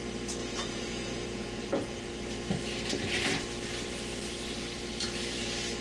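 A mug being handled and set down on a kitchen counter: a few light knocks and clinks, the loudest about three and a half seconds in, over a steady room hum.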